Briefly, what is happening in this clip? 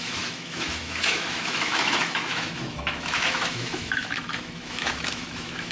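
Wooden chopsticks scraping and tapping against a stainless steel bowl while rolling a date through melted chocolate.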